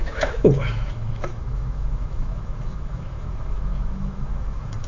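A steady low hum, with a few light clicks and rustles as plastic deco mesh is handled and folded flat. A short falling tone comes about half a second in.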